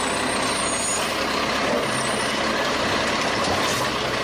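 Garbage truck running: a loud, steady hissing rush of air-brake or hydraulic noise over the engine.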